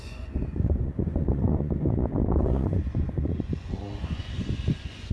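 Wind buffeting the microphone: a low, gusty rumble that swells to its loudest about two and a half seconds in, then eases.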